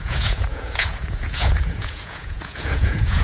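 Footsteps on the ground with light rustling, a few irregular soft ticks over a low rumble.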